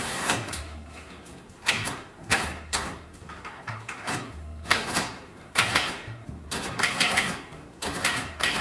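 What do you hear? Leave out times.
Smith-Corona Super G portable typewriter being typed on: rapid clacking key strikes in bursts, with short pauses between.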